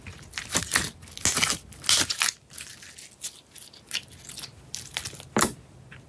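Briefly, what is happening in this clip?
Glossy slime handled by hand, peeled out of plastic ice-cube trays and stretched: a run of sticky pops and crackles.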